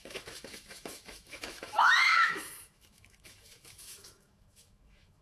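Quick rustling and tapping as cocoa powder is shaken from a paper packet through a small wire sieve, broken about one and a half seconds in by a girl's brief high shriek of laughter.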